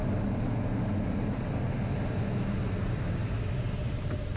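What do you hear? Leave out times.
Airflow rushing over the canopy of a Schleicher ASK 21 (K21) glider, heard from inside the cockpit during aerobatics.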